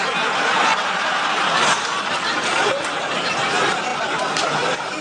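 Several people laughing hysterically together, their laughter merging into one dense, steady wash that eases a little near the end.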